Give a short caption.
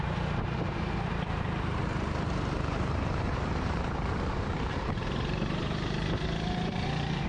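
Rental go-kart engine running under the driver, its note rising and falling with the throttle and climbing in several sweeps as the kart accelerates, over a steady rushing noise.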